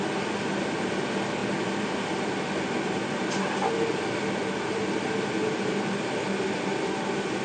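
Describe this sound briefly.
Electric passenger train running, heard inside the driver's cab: a steady rumble of wheels on rail with a constant hum.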